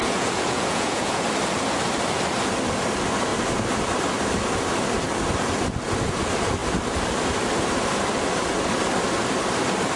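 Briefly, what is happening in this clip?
Large glacial meltwater river rushing and churning over boulders: a loud, steady wash of water noise.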